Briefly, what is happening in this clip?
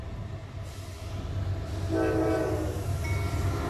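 Diesel freight train approaching and passing: the locomotives' low rumble grows louder.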